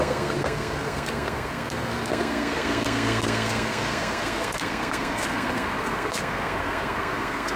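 Empty plastic drink bottle clicking and crackling in irregular sharp bursts as a Shiba Inu bites, carries and paws it, over steady background noise.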